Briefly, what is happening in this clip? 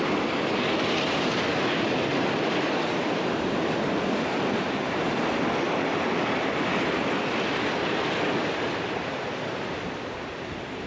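Heavy surf breaking and washing over a boulder shore in a rough sea, a loud steady rushing wash with wind buffeting the microphone.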